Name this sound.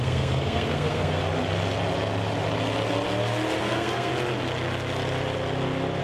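drag car engine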